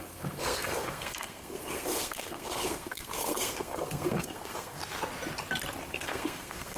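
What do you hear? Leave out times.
Close-up eating sounds: several people chewing, biting and slurping spicy noodles, bean sprouts and braised fish, with many small wet clicks and crunches.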